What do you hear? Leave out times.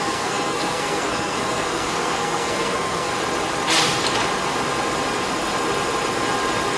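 1956 Warner & Swasey 3A saddle-type turret lathe running under power: its geared head and spindle turning with a steady mechanical whine of several tones.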